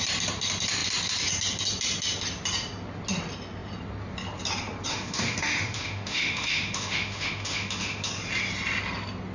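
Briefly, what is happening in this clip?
A metal spoon scraping and clicking rapidly against the inside of a small mortar as chili paste is scooped out, in three spells with short pauses between.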